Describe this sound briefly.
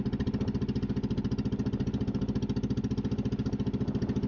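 Small boat's engine running steadily at cruising speed.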